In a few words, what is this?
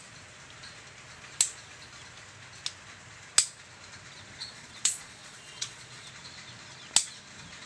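torque wrench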